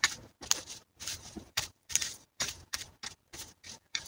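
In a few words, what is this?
garden rake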